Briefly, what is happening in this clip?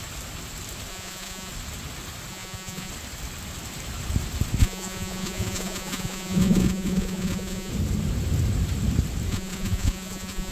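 Steady rain hiss with rolling thunder.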